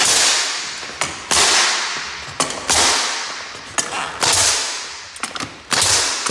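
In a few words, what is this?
nail gun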